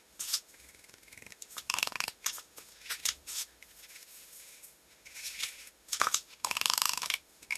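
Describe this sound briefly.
Sawdust being pressed and rubbed by hand into a glue-coated felt hat and the hat handled over plastic sheeting and a sawdust bucket.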